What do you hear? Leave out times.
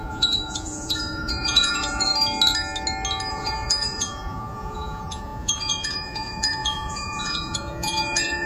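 A hand-held wind chime swayed so its tubes are struck in irregular clusters, several clear tones ringing and overlapping.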